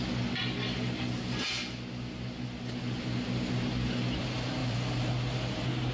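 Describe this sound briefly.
Steady low electrical hum of running kitchen equipment. Short scrapes, rustles and clinks from food preparation are scattered over it: a spoon spreading sauce on the dough and plastic-gloved hands placing toppings.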